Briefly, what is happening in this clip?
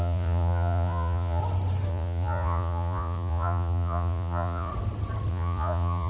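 A pack of hunting hounds baying and yelping in the distance, a faint, steady chorus of overlapping calls as the dogs run a deer through the woods.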